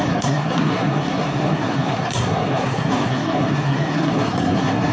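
A few sharp clicks as the display of an iPhone XS Max is pressed down into its frame to seat it, the loudest about two seconds in, over a steady low hum.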